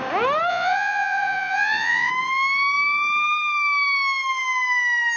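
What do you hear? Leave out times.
Federal Signal Q2B mechanical siren on a 2015 KME fire engine, winding up and coasting down in long rising and falling wails.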